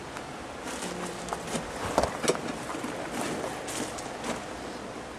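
Handling noise during a pool pump swap on a gravel pad: scattered light knocks and crunches of footsteps and equipment on gravel.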